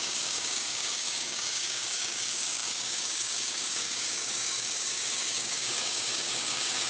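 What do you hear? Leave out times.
Automatic arc welder welding a seam on a steel LPG cylinder body.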